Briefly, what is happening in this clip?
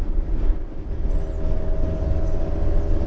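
2023 Mazda MX-5 Miata 2.0 L four-cylinder with a Skunk2 Alpha 4-1 header and Remark cat-back exhaust, cruising at a steady pace: a continuous low exhaust rumble heard from the open cabin with the top down.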